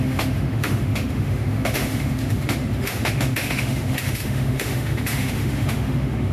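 A steady low machine hum that does not change, overlaid by frequent sharp crackles of leaves and twigs.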